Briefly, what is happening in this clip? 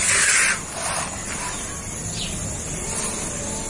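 Steady hiss of a gas-fired sac griddle under a sheet of yufka bread, with two bouts of papery rustling and flapping as the thin dough sheet is lifted and turned with a wooden stick. A few short chirps sound faintly now and then.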